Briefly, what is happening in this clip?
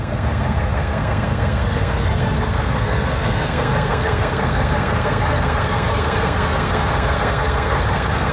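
Dakar rally truck's diesel engine running as it drives in and comes to a stop.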